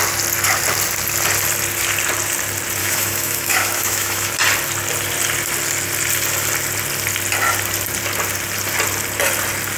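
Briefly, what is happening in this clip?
A metal spoon stirring boiled lasoda berries and spices through hot oil in a metal pan: a soft steady sizzle, with a few sharp clinks of the spoon against the pan. A steady low hum runs underneath.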